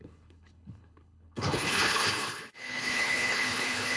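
Countertop jug blender switched on about one and a half seconds in, blending a mango, milk and yogurt mixture. After a brief break near the middle it runs on steadily with a motor whine.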